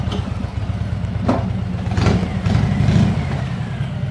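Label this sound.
motorcycle exhaust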